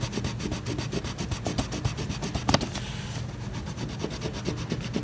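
Colouring on paper: a pencil or crayon rubbing in quick, even back-and-forth strokes, with one light tap a little past halfway.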